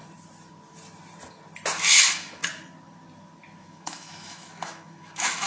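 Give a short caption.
Brief rustles and crinkles of a paper wrapper being handled.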